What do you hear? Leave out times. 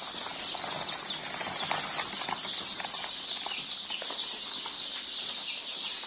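A large flock of newly hatched chicks peeping all at once, a dense chorus of high, short chirps.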